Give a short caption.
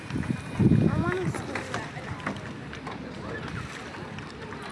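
Indistinct voices of people talking, with no clear words.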